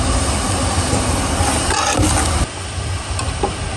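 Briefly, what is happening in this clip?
Metal spoon scraping fried patience dock out of a mesh strainer and across an aluminium pot, in several short scrapes over a steady hiss.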